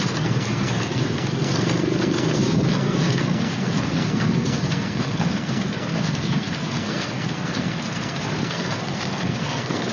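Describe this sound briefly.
Low rumbling noise of a moving vehicle, with scattered sharp clicks and knocks.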